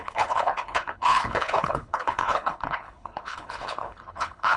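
Inflated latex modelling balloon being twisted and handled up close: a run of irregular squeaks and rubbing noises as the rubber is wrung into bubbles.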